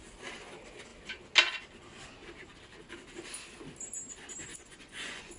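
Greyhounds sniffing and breathing at a cardboard box as they nose into it, with one short sharp knock about one and a half seconds in.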